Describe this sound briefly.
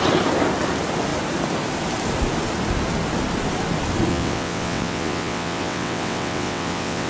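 Steady rain falling on wet ground.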